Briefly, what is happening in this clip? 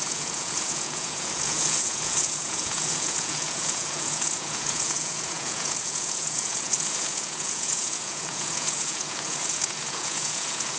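Smashed beef burger patty sizzling steadily in a cast-iron skillet: an even high hiss with small crackles of fat spitting.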